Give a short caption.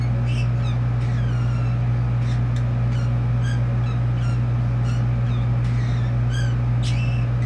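A small caged pet parrot chattering: scattered short high chirps, clicks and falling squeaks, over a steady low hum.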